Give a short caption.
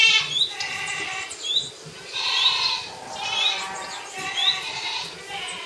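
Animal calls.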